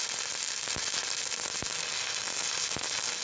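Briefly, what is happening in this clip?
Stick welding arc from a 6013 electrode burning on steel: a steady crackling sizzle full of sharp pops.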